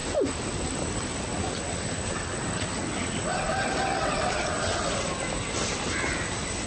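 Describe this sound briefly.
A continuous high-pitched insect trill, steady and rapidly pulsing. Underneath are faint distant bird calls.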